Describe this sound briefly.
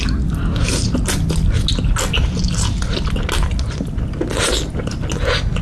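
Close-miked chewing of soft soup foods (meatballs, crab sticks and shrimp), with many short mouth clicks scattered throughout over a steady low rumble.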